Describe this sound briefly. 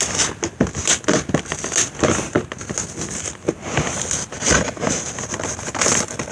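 Hands opening a cardboard Pokémon trading-card box: irregular crinkling and tearing of its packaging, with many scattered short clicks and scrapes.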